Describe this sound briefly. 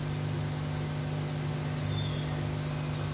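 A steady low machine hum, with a few faint high-pitched chirps now and then.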